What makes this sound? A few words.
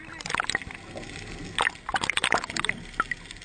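water splashing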